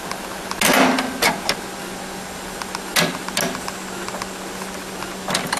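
Piano-key transport buttons of an Akai CS-M40R cassette deck being pressed, giving sharp mechanical clunks and clicks: a loud one about half a second in with smaller clicks after it, two more a little past the middle, and a quick cluster near the end, over a faint steady hum.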